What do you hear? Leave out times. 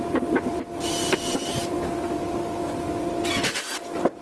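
Makita cordless drill driving screws into red oak shelf runners in short whining bursts.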